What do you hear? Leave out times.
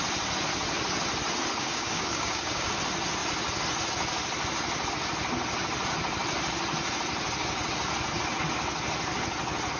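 Tractor engine running steadily, driving a PTO-powered corn husker-sheller, whose mechanical noise runs over the engine's sound.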